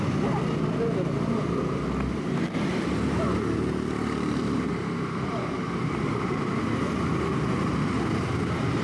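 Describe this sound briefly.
Busy street ambience.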